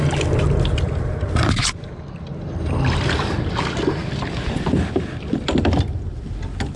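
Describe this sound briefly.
Spinning reel being cranked as a hooked sheepshead is fought in, with handling noise and a few sharp knocks against the kayak.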